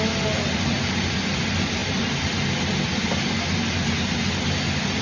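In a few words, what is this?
mechanical rumble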